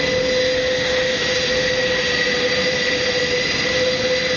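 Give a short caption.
Four TP400 turboprop engines of an Airbus A400M Atlas running steadily with their eight-bladed propellers turning: a loud, even drone with a steady whine over it.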